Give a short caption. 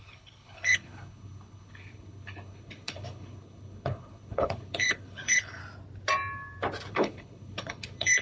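Doersup Smart M20 handheld inkjet marker giving several short, high beeps, some in quick pairs, as it is pressed against the metal and drawn across to print; the beep is the cue that it is ready to be drawn across.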